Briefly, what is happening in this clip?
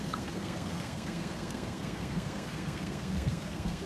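Surf breaking and washing over a rocky shore: a steady rushing noise.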